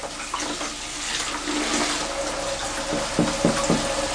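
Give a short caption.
Salon handheld rain shower head spraying water onto thick wet hair and splashing into a shampoo basin, a steady rush of water, with a few sharp clicks.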